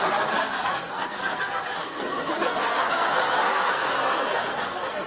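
Sitcom studio audience laughing together, loudest at the start and easing off somewhat toward the end.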